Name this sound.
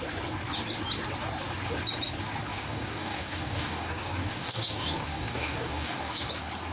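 prinia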